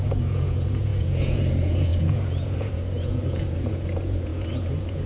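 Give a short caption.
Scuffing, scraping and small clicks of a climber's hands and gear on rock, over a steady low hum.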